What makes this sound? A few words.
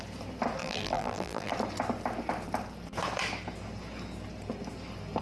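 wooden spoon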